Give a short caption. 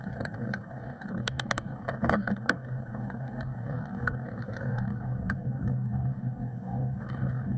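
Bicycle riding over a snowy trail: steady rolling noise, with sharp clicks and rattles from the bike coming in clusters throughout.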